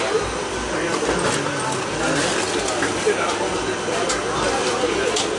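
Indistinct voices chattering over the steady running noise of a passenger train moving slowly alongside a platform, with a few sharp clicks.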